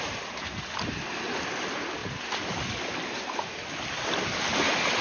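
Lake Erie waves washing onto a sandy shore, a steady rushing noise, with wind buffeting the microphone.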